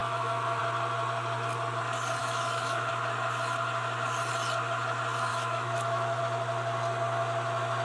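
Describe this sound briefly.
Metal lathe running steadily, a constant motor hum, while turning a piece of 3/4-inch cold-rolled steel.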